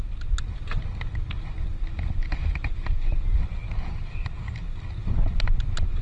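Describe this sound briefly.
Riding sounds from a bicycle in motion: a steady low rumble of wind on the microphone, with scattered sharp rattling clicks.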